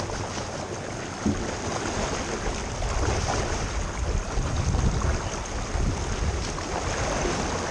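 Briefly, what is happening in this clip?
Wind buffeting the microphone and water rushing along the hull of a sailboat under way, rising and falling in gusts.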